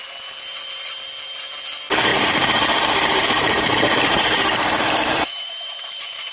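Electric hand mixer running at high speed, its beaters whisking egg yolks and sugar in a glass bowl until pale: a steady motor whine. It grows louder and fuller for a stretch in the middle and cuts off sharply near the end.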